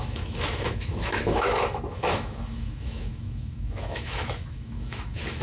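Rustling and handling noises with scattered clicks and knocks, the sharpest about two seconds in, as a charger cable is fetched and plugged in.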